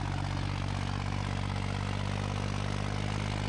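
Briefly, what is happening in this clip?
Farmtrac tractor's diesel engine running loud and steady, pulling a disc harrow in a harrow-pulling contest.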